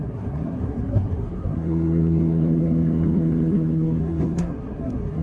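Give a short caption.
Honda Accord Coupe's 3.0-litre V6 with an OBX catback exhaust, resonator and muffler deleted, heard from inside the cabin while driving.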